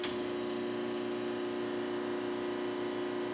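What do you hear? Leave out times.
Radial arm drill press (1978 OOYA RE2-1300A) humming steadily.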